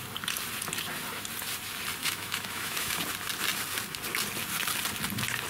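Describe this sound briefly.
Newborn Jack Russell Terrier puppies: faint, scattered small clicks and rustling.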